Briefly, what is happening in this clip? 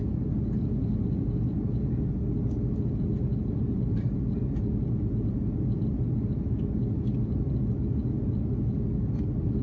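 Airbus A330-300 cabin noise in flight: a steady low rumble of engines and airflow, with a few faint clicks.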